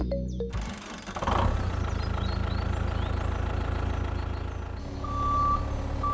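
Tractor engine running steadily from about a second in, after a low hum, with two short high-pitched beeps near the end.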